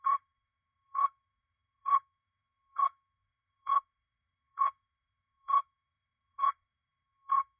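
Countdown timer beeping: nine short, identical beeps about once a second, marking the seconds counting down from nine to one.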